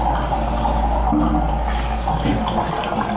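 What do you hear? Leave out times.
Single-serve K-cup coffee brewer brewing a 10-ounce cup: a steady low hum from the machine, with coffee streaming into the mug.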